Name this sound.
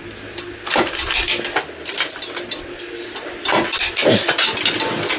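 wrench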